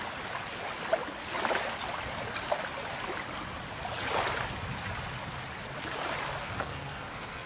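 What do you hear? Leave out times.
Sea waves washing onto a beach shoreline.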